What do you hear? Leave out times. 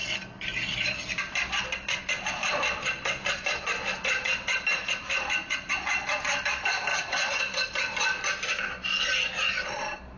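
Metal fork whisking eggs and milk on a ceramic plate.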